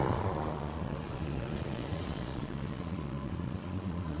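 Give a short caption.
Road traffic.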